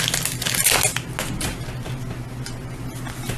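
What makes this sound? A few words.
foil wrapper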